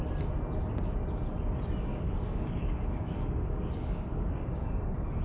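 Steady low outdoor rumble, with a few faint, short high chirps that sound like small birds.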